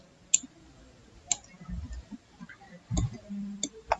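A few faint computer-mouse clicks, sparse and a second or more apart, with a soft low thump about three seconds in.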